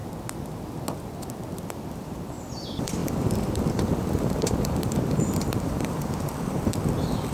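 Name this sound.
wood fire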